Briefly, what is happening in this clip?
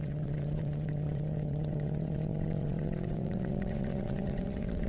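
Motorcycle engine running steadily at road speed.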